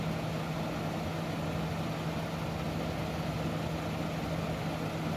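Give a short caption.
A large diesel engine running steadily at idle, a constant even hum with no revving.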